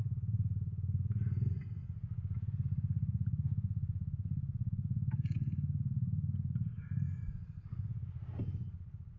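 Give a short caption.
Small fishing boat's engine running steadily with a fast, low putter, with a few light knocks over it.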